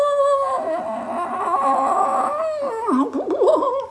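A man's high, wordless vocalizing while he signs: a long held tone, then a quick wavering warble about three seconds in, stopping just before the end.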